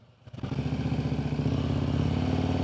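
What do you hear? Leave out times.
Touring motorcycle engine running steadily at low street speed, heard from the rider's seat.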